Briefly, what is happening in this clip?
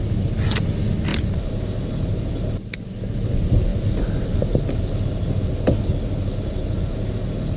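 Pickup truck engine idling steadily, with a few sharp clicks early on from the door and gun handling.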